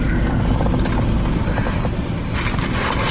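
Close-up eating: chewing over a steady low hum inside a car, with a burst of crisp crackling near the end.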